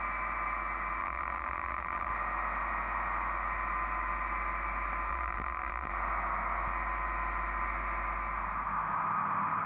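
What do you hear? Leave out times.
Engine and propeller of a Bristell ultralight running at takeoff power on the takeoff roll, heard as steady, narrow-band noise through the headset intercom.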